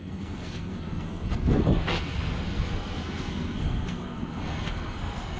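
Steady low rumble of a vehicle engine running, with a louder clunk about one and a half seconds in and a few light clicks.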